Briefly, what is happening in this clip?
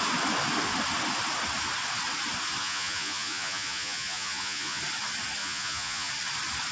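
Steady rush of water from an ornamental rock waterfall pouring into a shallow garden pond.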